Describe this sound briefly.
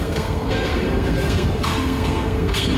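Restaurant dining-room background noise.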